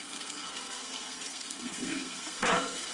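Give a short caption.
Water running steadily from a kitchen sink's spray hose into a sink of bath water.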